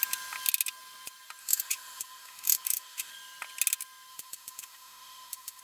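Short, sharp clicks and light taps in quick clusters, about one cluster a second, then single clicks near the end: hand-tool handling of a plywood drawer box during assembly, with a small hammer and bar clamps at hand.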